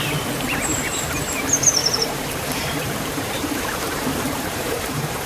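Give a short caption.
Shallow rocky stream running steadily, a constant babble of water over stones. Small birds chirp in short calls throughout.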